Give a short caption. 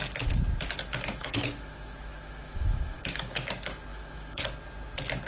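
Computer keyboard keys tapped in short bursts with pauses between, as a terminal command is typed out key by key.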